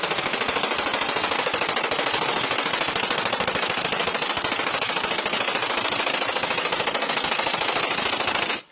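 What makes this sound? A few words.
machine gun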